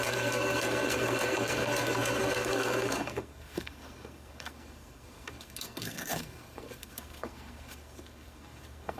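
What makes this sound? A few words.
sewing machine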